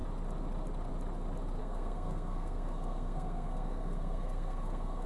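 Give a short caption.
Steady rumble of a truck's engine and road noise heard inside the cab, with faint, evenly spaced ticking.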